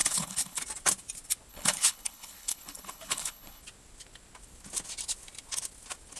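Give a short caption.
Clicks, clinks and rattles of metal parts and cables handled inside an emptied aluminium Power Mac G5 case as the wiring harness and a metal drive cage are pulled out.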